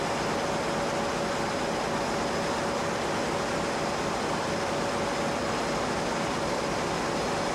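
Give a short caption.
Steady, loud din of a ship's engine room: large marine diesel engines running, a dense even roar with a thin steady whine riding over it.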